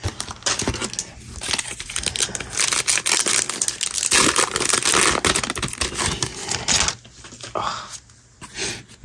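Clear plastic wrapper of a 1991 Score baseball card pack being crinkled and torn open, loudest about four and a half seconds in. Fainter rustling follows as the torn pack goes quiet.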